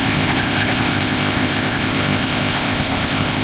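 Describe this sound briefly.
Band sawmill running steadily, its blade cutting lengthwise through a large log over the drone of the machine's drive.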